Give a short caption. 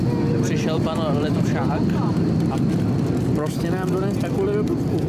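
Steady, loud low rumble of a jet airliner's engines and rushing air, heard from inside the cabin as the plane climbs after takeoff.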